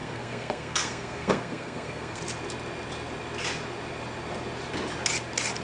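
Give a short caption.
A steady low hum with scattered clicks.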